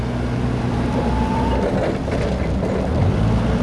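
Propane-powered Nissan C4000 forklift's engine running steadily as the forklift drives across the lot, a continuous low drone.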